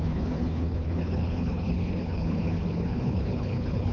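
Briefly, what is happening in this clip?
Inside a moving Volvo B7LA articulated bus: steady engine and road noise.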